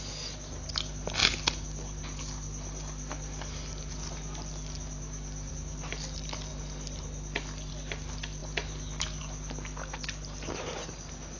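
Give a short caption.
Close-miked chewing and mouth smacks with scattered sharp clicks, from eating rice mixed by hand with dal and mashed potato.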